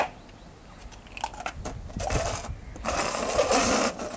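Small plastic cups handled on stone patio tiles: a sharp click, a few light taps, then two stretches of scraping and rustling as the cups are set down and slid about.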